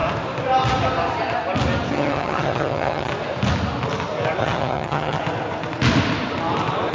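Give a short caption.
Indistinct voices echoing in a large sports hall, with scattered sharp thuds of balls hitting the hard floor.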